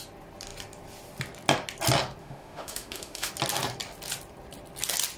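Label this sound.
rustling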